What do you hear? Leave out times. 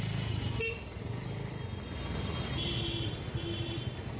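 Street traffic.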